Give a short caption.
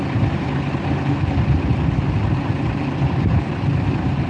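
Heavy diesel truck engines running steadily: a truck-mounted crane's engine and a transit concrete mixer truck.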